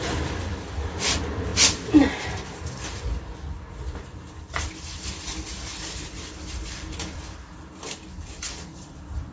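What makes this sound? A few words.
scissors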